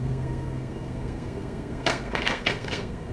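Tarot cards being handled: a few quick rustles and taps about two to three seconds in, over a faint low hum.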